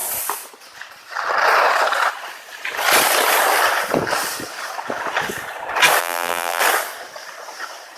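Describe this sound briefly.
Skis scraping and hissing over packed snow on a downhill run, swelling and fading in surges with each turn.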